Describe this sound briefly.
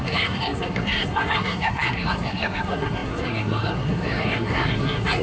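A woman talking over the steady running of a tractor engine, heard from inside the cab.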